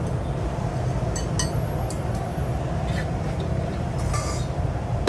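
Crisp fried garlic and hot oil poured from a metal pan into a stainless mesh strainer, with a few short clinks and rattles of metal on metal. Under it runs a steady low rumble.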